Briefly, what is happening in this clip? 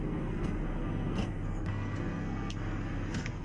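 Massey Ferguson 6480 tractor's six-cylinder diesel engine running steadily under way, heard from inside the cab, with scattered sharp clicks and rattles.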